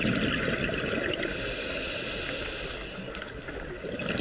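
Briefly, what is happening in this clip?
Scuba diver breathing through a regulator, heard from underwater: a hissing inhale alternating with a bubbling exhale.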